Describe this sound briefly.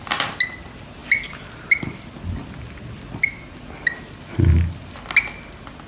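Hand-reared lovebird chick peeping.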